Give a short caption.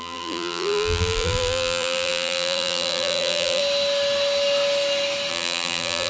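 SilverCrest SHAZ 22.2 C3 cordless stick vacuum switched on with a click.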